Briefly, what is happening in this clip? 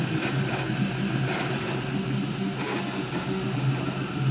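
3D printer running a print.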